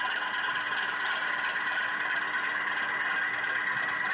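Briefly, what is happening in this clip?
Class 37 diesel locomotive engine sound from a model locomotive, running steadily.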